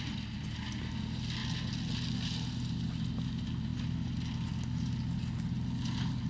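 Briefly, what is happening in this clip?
Tractor-mounted harvester-chipper running under load as it cuts and chips rows of thin saplings: a steady tractor engine drone with an irregular crackle of stems being cut and chipped on top. It grows slightly louder as the machine comes closer.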